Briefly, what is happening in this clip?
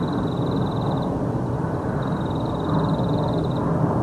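Boeing C-17 Globemaster III's four turbofan engines heard from the ground as a steady jet rumble carrying several held hum tones.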